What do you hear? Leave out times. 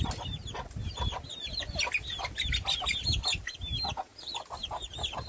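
Chickens clucking and calling, with many short high calls repeating throughout and scattered knocks.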